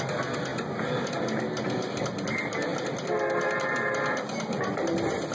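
Merkur Rail Road slot machine playing its game sounds as the reels spin, with a chord-like train-whistle effect sounding for about a second midway.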